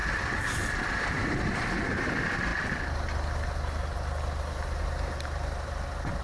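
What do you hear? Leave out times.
A motor vehicle's engine running steadily nearby.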